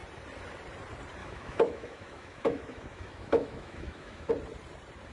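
Repeated sharp knocking: five hard strikes about a second apart, each with a short ringing tail, beginning about two seconds in.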